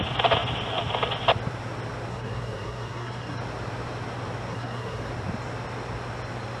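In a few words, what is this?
train horn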